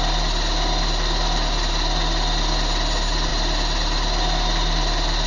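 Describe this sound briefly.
Turbocharged Honda S2000 engine idling steadily on its first start-up after being built.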